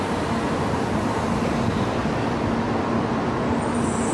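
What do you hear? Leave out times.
Steady rushing noise and a low hum from a Shinkansen train standing at the platform with its equipment running.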